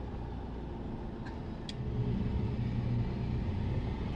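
Motorhome's engine heard from inside the cab as it creeps forward in the queue, a low steady drone that grows a little louder about one and a half seconds in as it pulls on. A couple of light clicks come just before.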